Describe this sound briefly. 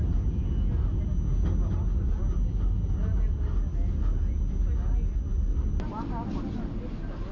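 Ride inside a low-floor electric tram: a loud, steady low rumble with a faint steady high whine.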